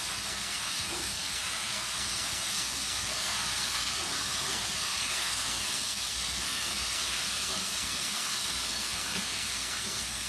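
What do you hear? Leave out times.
A faint, steady hiss.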